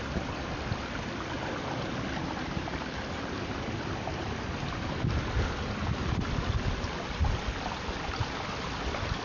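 Water running steadily from a small stone-walled spring outlet and trickling over the stones, a continuous rushing. From about five and a half seconds in, a few dull thumps of footsteps on the muddy, stony path.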